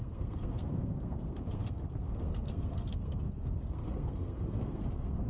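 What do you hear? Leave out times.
Strong wind buffeting the microphone on a small sailboat under jib, with water rushing along the hull, as a loud, steady rumble.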